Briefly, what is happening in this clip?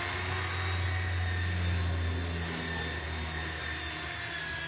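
Homemade mini lathe driven by a juicer motor, running with a steady high whine that wavers slightly in pitch.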